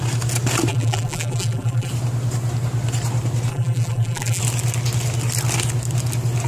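Paperboard boxes and a cardboard carton being handled: scattered light taps and clicks as a box is pulled out and its flap opened, with a denser stretch of rustling a little past the middle. A steady low hum runs underneath.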